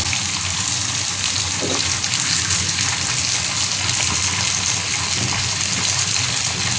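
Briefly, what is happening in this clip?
Sliced onions frying in hot oil on an iron tawa.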